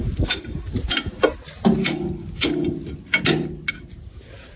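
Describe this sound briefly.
About ten sharp metallic clicks and clanks at irregular intervals, several with a short low ring after them: hard metal objects being knocked against each other and handled.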